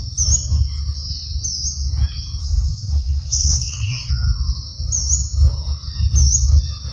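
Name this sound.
birds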